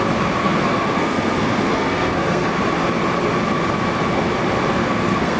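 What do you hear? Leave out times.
Steady, loud din of fruit-processing plant machinery running, with a constant whine through it.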